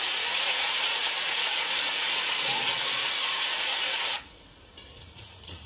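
Dense steady clapping from the hall that cuts off abruptly a little over three and a half seconds in. After the cut there are quieter court sounds with a few sharp clicks of rackets striking the shuttlecock.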